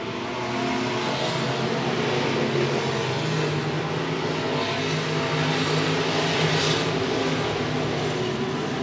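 A field of IMCA stock cars racing on a dirt oval, their V8 engines running hard at racing speed. The engines grow louder about half a second in as cars come past close by.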